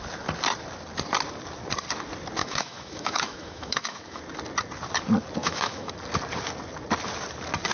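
A long-handled hand digging tool chopping into forest soil and leaf litter, making a series of irregular sharp strikes and crunches about once or twice a second as a hole is dug to recover a metal-detector find.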